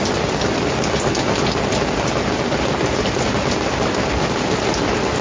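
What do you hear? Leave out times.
Steady rain falling, an even wash of sound with scattered sharper drop ticks on top.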